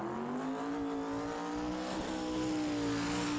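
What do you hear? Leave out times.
Twin-turbo Hurst/Olds Pro Mod drag car doing a burnout.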